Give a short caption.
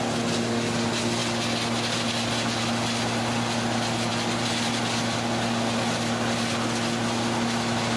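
Belt-driven wood sawdust machine running at speed: a loud, steady hum and whir.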